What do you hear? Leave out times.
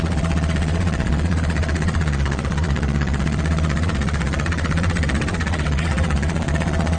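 Fishing boat's engine running steadily and loudly, with a fast, even beat.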